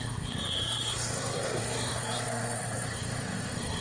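Busy street ambience: a steady low rumble of traffic with faint voices in the background and a thin high tone that comes and goes.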